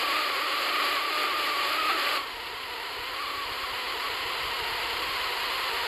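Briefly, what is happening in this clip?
Airband radio receiver hissing with static.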